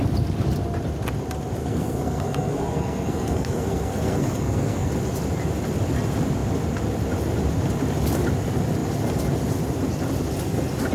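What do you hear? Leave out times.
Vehicle driving along a rough dirt track, its engine running steadily with wind rushing over the microphone.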